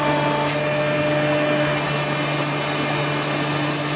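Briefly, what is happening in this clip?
Injection moulding machine running a test cycle of a two-cavity PVC 90° elbow mould: a steady mechanical hum. The level drops.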